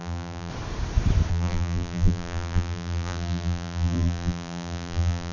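Someone walking outdoors with the phone: irregular low thumps and scuffs from the steps and the phone being moved, starting about one and a half seconds in, with a few faint clicks.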